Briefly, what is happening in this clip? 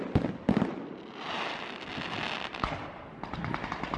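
Professional fireworks display: firework cakes and aerial shells firing in a fast, irregular run of sharp bangs, with hiss and crackle filling the gaps between them.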